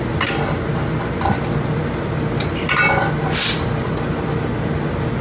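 Starlings pecking and knocking at a metal bowl of dry cat food: a few short, faint clinks and clicks over a steady low hum, the loudest cluster a little under three seconds in.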